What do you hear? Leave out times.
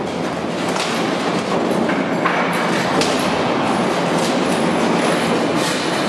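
Seismic shake table running under a full-scale three-storey wooden building during a simulated earthquake: a loud, steady mechanical rumble and rattle from the hydraulic actuators and the shaking structure.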